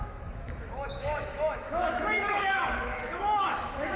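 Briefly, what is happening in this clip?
Basketball bouncing on a hardwood court during play, with voices calling out across the gym.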